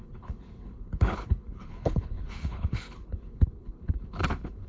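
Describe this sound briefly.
Glass chess pieces knocking and sliding on a wooden chessboard as they are picked up and set down, a few sharp clicks among low thumps and rustling from hands.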